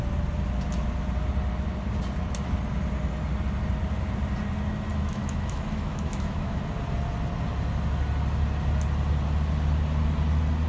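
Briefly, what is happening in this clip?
Scania N94UD OmniDekka double-decker bus's diesel engine pulling hard, heard from inside the passenger saloon.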